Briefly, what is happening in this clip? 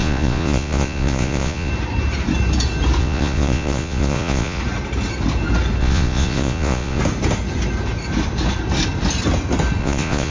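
Freight train's tank cars rolling past, steel wheels clacking over rail joints over a steady low rumble.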